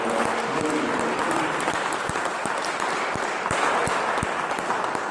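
Audience applauding, tapering off near the end.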